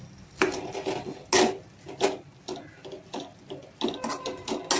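Black plastic spatula stirring and scraping crushed sweet corn around a nonstick wok as the corn roasts in ghee, in a run of irregular scrapes.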